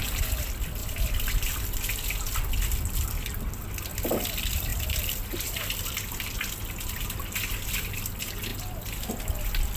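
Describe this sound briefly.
Water running from a garden hose, spraying onto a golden retriever's wet coat and splashing onto concrete, with a steady hiss.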